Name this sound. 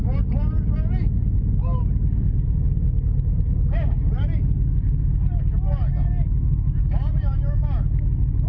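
car engine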